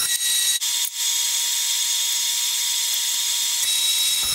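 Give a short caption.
Grizzly combination jointer-planer running while boards are face-jointed: a steady high whine over a hiss.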